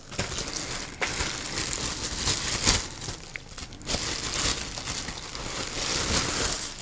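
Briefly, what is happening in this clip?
Plastic mask bag crinkling and rustling as it is handled and opened.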